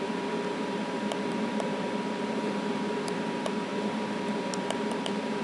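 Steady indoor background hum with a fixed tone, broken by about six short clicks, the sharpest two coming close together about four and a half seconds in.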